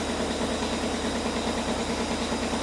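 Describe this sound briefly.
Mazda RX-7 FC's two-rotor 13B rotary engine idling steadily with an even pulse, running with no exhaust system, only a flex hose off the exhaust.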